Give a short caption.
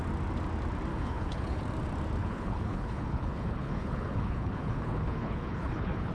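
Steady, dense rush of motor traffic on a bridge roadway. It is heaviest in the low end, and no single vehicle stands out.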